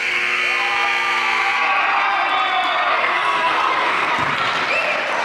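Gym scoreboard buzzer sounding for about two seconds, the signal for the end of the game, then a crowd of children and spectators cheering and shouting.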